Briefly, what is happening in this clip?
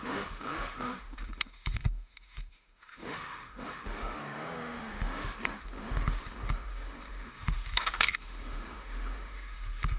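KTM enduro motorcycle engine being ridden hard, its pitch rising and falling with the throttle as the bike works through mud and rough ground, with a rough low rumble underneath.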